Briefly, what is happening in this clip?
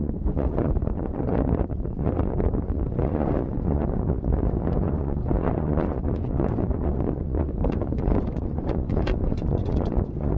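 Strong wind buffeting the microphone without a break, over choppy lake water lapping and slapping against a small boat's hull, with many brief splashy knocks.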